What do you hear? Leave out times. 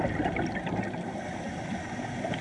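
Scuba diver's breathing through a regulator, heard underwater.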